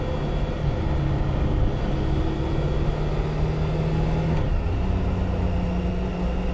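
Triumph Tiger 1050's inline three-cylinder engine running at a steady pace on the expressway over a rush of wind and road noise; the engine note shifts a little higher about four and a half seconds in.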